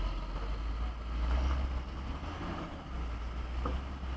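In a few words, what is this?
truck engine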